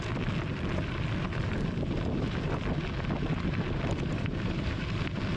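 Steady wind noise buffeting the microphone of a camera mounted on a moving bicycle, with the tyres rolling underneath.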